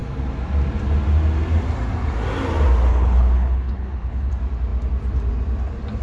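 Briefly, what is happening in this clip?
City bus engines running at a stop.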